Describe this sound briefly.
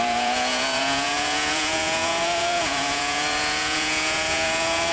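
Radical SR3 RSX's 1500 cc motorcycle-derived four-cylinder engine at high revs on track.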